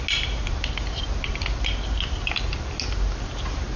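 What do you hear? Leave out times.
Plastic LEGO DUPLO bricks clicking and clattering as they are handled, pulled apart and snapped together.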